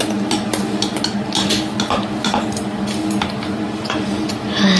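Chopsticks clicking and tapping against porcelain bowls as noodles are picked up, in irregular light clicks, over a faint steady hum. A short vocal sound comes near the end.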